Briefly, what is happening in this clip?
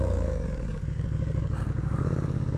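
KTM 1290 Super Duke R's V-twin engine running at low road speed.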